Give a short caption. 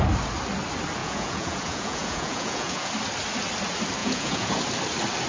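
Steady rain hiss.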